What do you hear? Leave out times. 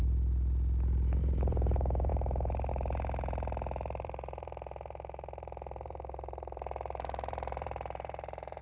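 Subwoofer driven with a loud, steady low bass tone, heavily distorted with a buzzing rattle.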